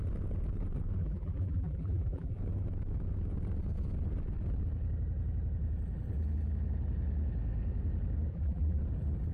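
Harley-Davidson Low Rider S's Milwaukee-Eight 117 V-twin running loud through Cobra RPT slip-on mufflers as the bike is ridden, a steady deep engine note that drops a little about five and a half seconds in.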